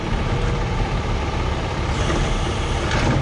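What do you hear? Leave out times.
Peterbilt 520 garbage truck with a McNeilus AutoReach automated side-loader running, its hydraulic arm dumping a cart with scattered knocks and clatter and a hiss of air brakes.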